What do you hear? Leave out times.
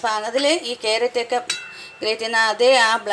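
A woman speaking.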